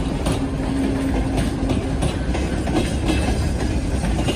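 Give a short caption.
A 2TE116U two-section diesel locomotive drawing a freight train passes slowly, its diesel engines running under a steady low rumble that grows louder as it nears.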